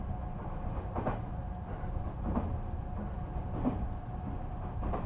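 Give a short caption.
JR East E129-series electric train (motor car KuMoHa E128-114) running at steady speed.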